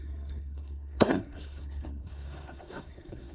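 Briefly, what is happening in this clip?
Plastic limbs of an artificial fish-habitat tree being rocked and pushed into the slots of its plastic trunk: scraping, with a handful of sharp clicks and knocks, over a low steady rumble.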